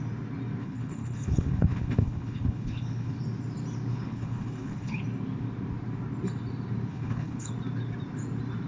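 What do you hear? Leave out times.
Small songbirds chirping and trilling, high and quick, from a bird video played through computer speakers, over a steady low hum. A few low knocks come through.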